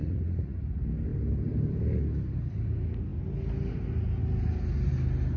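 Steady low rumble of street traffic, swelling as a vehicle passes about halfway through.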